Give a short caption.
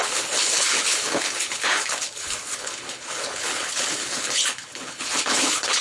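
Plastic packaging being crinkled and pulled apart by hand, a continuous irregular crackle and rustle.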